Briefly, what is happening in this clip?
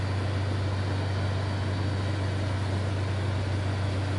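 Heavy engine of a borewell drilling rig running steadily with a strong low hum.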